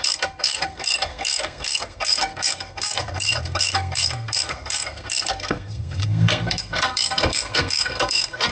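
Hand socket ratchet clicking in quick back-and-forth strokes, about five clicks a second with a short break about five seconds in, as a brake caliper mounting bolt is run down before torquing.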